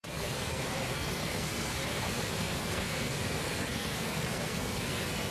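A waterfall in full spate, a torrent of brown floodwater crashing down: a loud, steady roar of falling water.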